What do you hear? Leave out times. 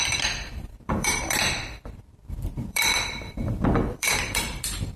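Metal spoons clinking against a glass bowl as cooked baby potatoes are turned over, in irregular clusters of sharp, ringing clinks.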